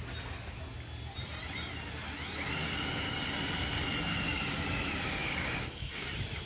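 Power drill driving a screw to fix an aluminium composite panel: the motor spins up to a steady high whine, runs for about three seconds and stops abruptly. A single knock follows near the end.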